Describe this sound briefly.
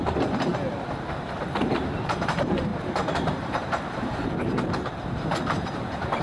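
A 15-inch-gauge steam locomotive stands with its tank being filled from a hose. Heavy wind buffets the microphone, giving a steady rumble broken by many irregular knocks.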